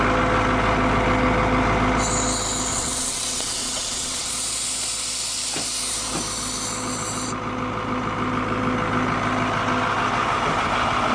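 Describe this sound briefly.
Fire truck's Caterpillar diesel engine idling steadily.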